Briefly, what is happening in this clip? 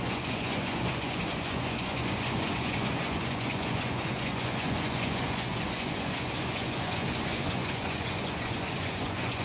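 Power loom running and weaving cloth: a dense, steady, rapid clatter that does not let up.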